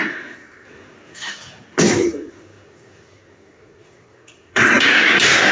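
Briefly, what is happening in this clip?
Hammer nailing together the wooden panels of a kitchen cabinet box: a few scattered strikes.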